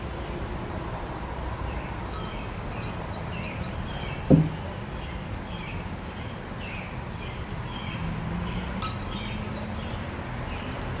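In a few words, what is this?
bird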